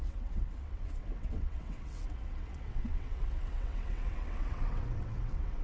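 Steady low rumble of a car's engine and road noise heard from inside the cabin while driving, with a brief knock about three seconds in.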